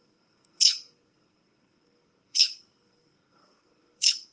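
Fledgling American robin calling from a perch on a finger: three short, sharp, high calls, evenly spaced about every second and a half to two seconds.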